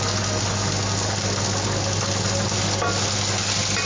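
Basmati rice and whole spices frying in ghee in a heavy pan, a steady sizzling hiss that grows a little louder near the end.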